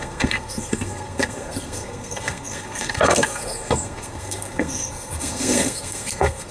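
Screwdriver working out screws from an electric iron's plastic body, then the body pulled off the metal soleplate: faint scraping and small clicks, with a sharper knock about three seconds in and another near the end.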